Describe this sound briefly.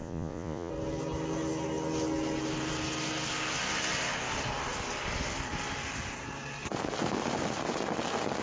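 Kid kart engines running steadily as two karts circulate.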